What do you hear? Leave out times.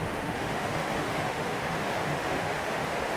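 Heavy rain falling steadily on the leaves of a flowering pomegranate tree, an even hiss.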